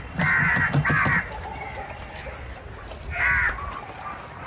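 A crow cawing three times: two harsh caws close together in the first second and a half, and another about three and a half seconds in.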